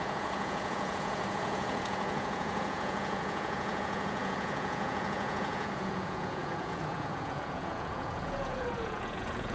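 Generator set's engine running steadily, at first under load. Its steady hum changes about six seconds in, and a short falling tone follows a little later.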